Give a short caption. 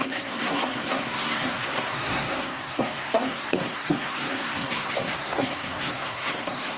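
Eggs frying in a stainless-steel kadai, sizzling steadily.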